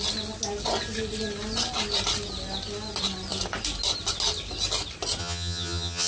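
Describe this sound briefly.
Whole spices (cumin seeds, dried red chilli, cinnamon and bay leaf) sizzling in hot oil in a steel kadai.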